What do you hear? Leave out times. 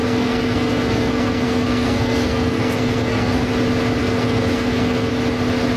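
Sulzer diesel engine of an LDE2100 (060-DA) diesel-electric locomotive under way, heard from inside the cab: a loud, steady drone with a constant hum, over the rumble of the wheels on the track.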